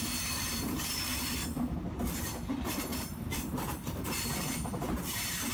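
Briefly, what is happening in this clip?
Double-deck electric passenger train passing close by, its wheels screeching against the rails with a loud, high-pitched rail squeal over the rumble and clatter of the wheels.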